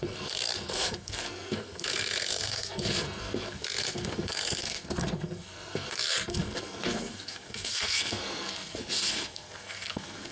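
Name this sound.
paper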